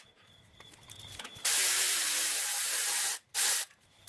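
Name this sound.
power tool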